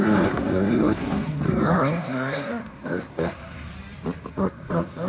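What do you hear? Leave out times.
Yamaha YZ85 two-stroke dirt bike engine revving in repeated rising surges as it is ridden along a bush trail.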